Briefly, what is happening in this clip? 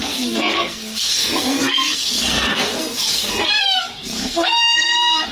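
Pigs grunting repeatedly in short bursts.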